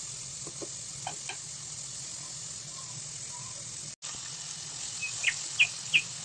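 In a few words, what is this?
bird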